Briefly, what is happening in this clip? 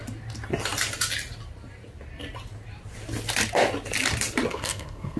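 A person chewing a crunchy chip.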